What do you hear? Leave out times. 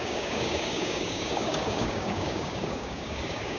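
Sea waves washing against a rocky shore, a steady rushing wash, with wind buffeting the microphone.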